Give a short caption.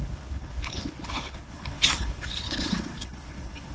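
Domestic cat purring close to the microphone, swelling and easing in a regular rhythm.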